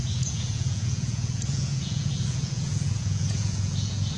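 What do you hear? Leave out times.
A steady low engine-like rumble runs throughout, with a few short, faint high chirps now and then.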